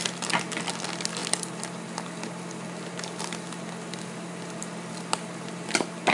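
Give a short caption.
Foil blind-bag packet crinkling and crackling in scattered bursts as it is handled and cut open with scissors.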